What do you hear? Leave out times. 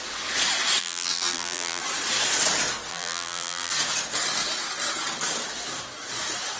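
Scalextric slot cars running on a plastic track, their small electric motors whining and the cars rattling along the slots.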